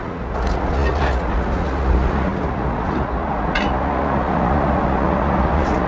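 Steady low rumble and hiss with a few light clicks: handling noise from a handheld camera being carried while walking.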